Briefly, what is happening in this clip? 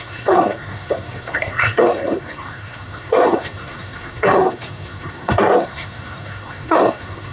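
Hoover front-loading washing machine tumbling its drum during the wash.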